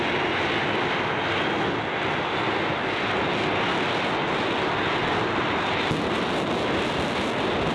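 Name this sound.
jet engine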